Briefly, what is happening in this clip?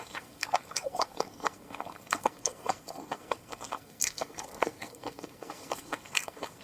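Close-miked chewing of spicy braised pork trotters and noodles.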